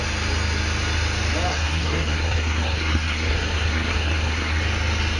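A steady low mechanical drone with an even hiss above it, holding level throughout, with one faint tick a little past the middle.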